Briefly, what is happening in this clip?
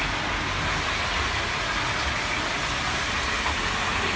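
Steady outdoor background: a low rumble under an even hiss, with no single clear source.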